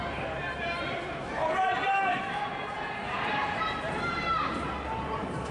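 Several people shouting to the runners, voices ringing in a large indoor track hall, loudest about one and a half seconds in and again around three and a half to four and a half seconds in.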